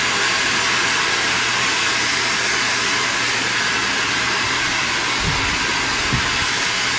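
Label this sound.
hair dryer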